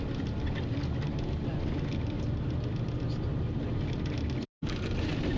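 Steady low rumble of a vehicle in motion, heard from inside it. The sound cuts out completely for a split second a little before the end.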